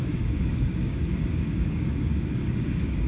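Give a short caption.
Steady low cabin noise inside an Airbus A321 airliner descending on its approach to land.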